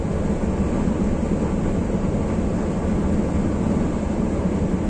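Steady engine and road noise inside an intercity coach cabin while the coach cruises along a highway.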